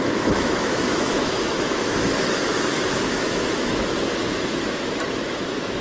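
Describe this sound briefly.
Steady rush of wind and sea water around a small fishing boat.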